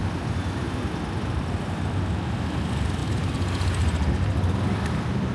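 City street traffic: cars and other vehicles running past in a steady low rumble.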